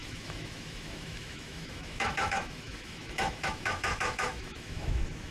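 Ground beef and onion sizzling in a skillet while a spatula knocks against the pan: three quick ringing strikes about two seconds in, then six more about a second later.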